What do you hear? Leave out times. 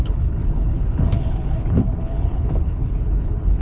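Car interior noise while driving slowly on wet pavement: a steady low engine and road rumble.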